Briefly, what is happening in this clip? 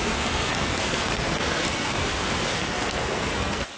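Rain falling hard on a camping tarp in wind: a dense, steady rush with single drops ticking through it and a low rumble underneath.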